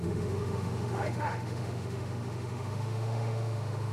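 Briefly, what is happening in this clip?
Race car's engine running loudly at a steady idle.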